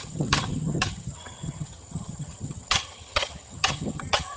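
Hollow plastic toy lightsabers clacking together in a duel: a series of sharp knocks in two flurries, several in the first second, then a pause, then a few more about three seconds in.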